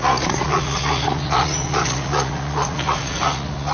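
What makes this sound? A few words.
dog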